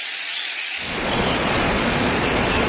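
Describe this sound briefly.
Forest ambience fading in.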